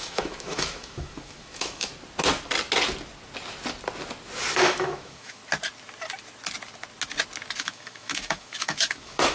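A knife cutting through packing tape on a cardboard box: irregular rasping and scraping strokes, with sharp clicks and taps of the blade against the box that come thicker in the second half.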